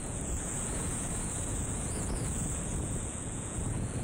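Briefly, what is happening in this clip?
Loud, steady rush of a steep creek's whitewater running high, close to the microphone, with a constant high hiss over it.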